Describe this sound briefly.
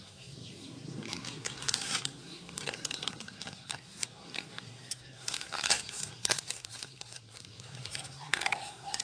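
Plastic bag of flour crinkling as it is handled.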